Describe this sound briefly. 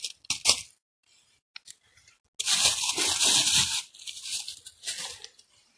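Crunching and tearing of fresh mushrooms being picked and handled by hand, in short rustling bursts.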